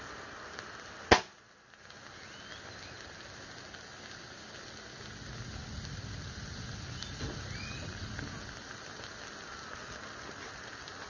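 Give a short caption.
Lithium battery of a crashed DJI Mavic Pro drone in thermal runaway, hissing and sizzling steadily as it vents smoke and burns.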